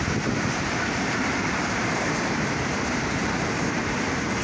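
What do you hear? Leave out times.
Diesel-electric locomotive approaching and growing louder.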